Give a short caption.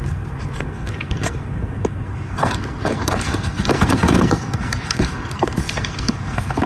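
Hand work on a car bumper cover: scattered light clicks, knocks and rustles as plastic brackets and foam pads are pulled out.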